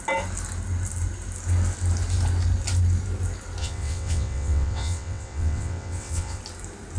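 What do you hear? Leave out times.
Thick cocoa syrup simmering in a pan, its bubbles popping in scattered small plops over a steady low hum.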